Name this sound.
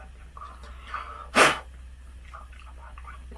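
whispering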